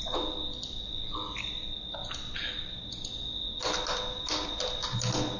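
Computer keyboard typing: a scatter of soft key clicks, with a louder run of keystrokes about three and a half seconds in.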